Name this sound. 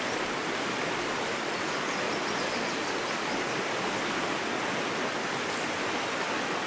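river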